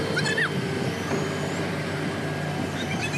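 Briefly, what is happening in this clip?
An engine running steadily.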